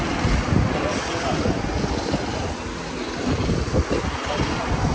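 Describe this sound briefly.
Chatter of a crowd of tourists moving through a hall, no single voice standing out, with irregular low rumbling on the microphone.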